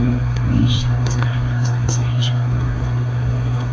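A woman's voice murmuring very softly in the first second, followed by a quiet pause with a few faint clicks over a steady low hum.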